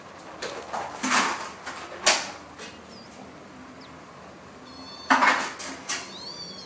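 A Siamese-type kitten and adult cat play-fighting on a hard floor: short scuffling noises a few times, and a couple of brief high-pitched kitten mews about four and a half and six and a half seconds in.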